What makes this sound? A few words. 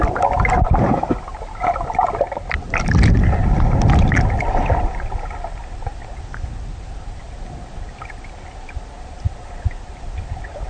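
sea water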